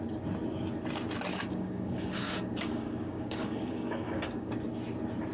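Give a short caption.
Soft scattered taps and rustles of Samoa cookies being pressed by hand into brownie batter in a parchment-lined pan, over a faint steady hum.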